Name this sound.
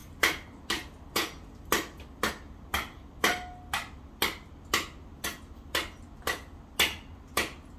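ice chipping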